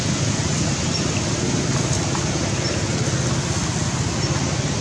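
A steady low rumble at an even level, with a few faint, short high chirps.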